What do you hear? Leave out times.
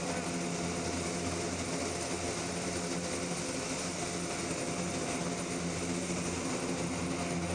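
Military cargo plane's engines running steadily on the ground: a loud, even drone with a low hum.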